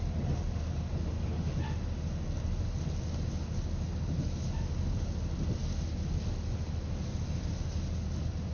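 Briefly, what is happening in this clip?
Inside a KiHa 48 diesel railcar on the move: a steady low drone from the diesel engine together with the rumble of the wheels on the rails, with a few faint clicks and rattles from the carriage.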